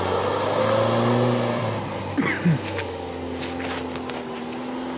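Lada Niva's engine revving up and easing off as it drives through deep mud and water, its pitch rising and falling. A sharp knock sounds about two seconds in.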